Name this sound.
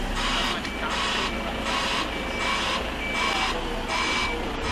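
reversing alarm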